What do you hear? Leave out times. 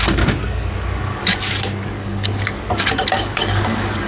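Metal ladle clinking and scraping irregularly against the sides of an aluminium pot while boiled corn cobs are turned and lifted in their water, over a steady low hum.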